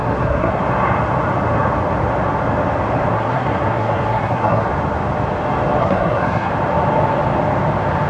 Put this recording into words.
ho appoggiato il registratore digitale sul davanzale della finestra e ho premuto rec, semplicemente :)